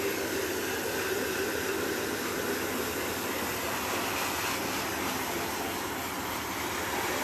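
Pressure washer running steadily, its high-pressure water jet spraying into the aluminium fins of an air-compressor combination cooler: a continuous rushing hiss of spray that does not let up.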